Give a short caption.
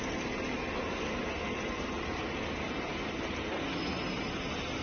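Steady mechanical din of food-processing plant machinery running, with no clear rhythm.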